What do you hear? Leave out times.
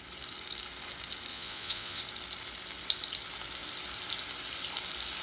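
Battered shrimp frying in hot oil in a stainless steel skillet.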